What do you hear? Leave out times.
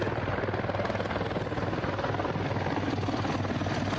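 Mil Mi-26 heavy helicopter flying low overhead, its rotor and turbine engines loud and steady. Preliminary reports say one of its two engines had failed in flight.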